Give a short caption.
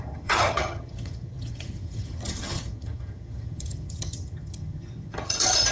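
Scattered sharp metal clicks and clinks as a bolt-on differential brace and its bolts are worked into place against an ATV's rear differential.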